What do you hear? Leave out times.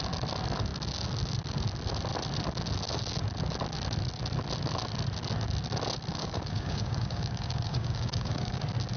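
Motorcycles and scooters moving slowly in dense city traffic: a steady low engine rumble from the riding motorcycle and the scooters packed around it.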